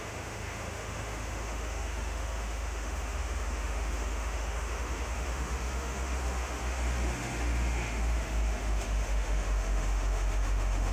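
Steady rushing of heavy rain and runoff water pouring over the edge of a landslide-cut road. Under it, a low rumble swells and turns into a regular pulsing about seven and a half seconds in, the loudest part.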